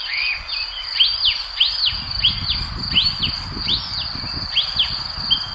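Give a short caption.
Many birds chirping and calling over a steady high-pitched insect drone.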